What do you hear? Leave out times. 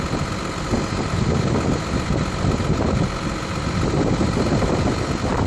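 Self-propelled forage harvester picking up and chopping grass for silage and blowing it into a tractor-drawn trailer running alongside.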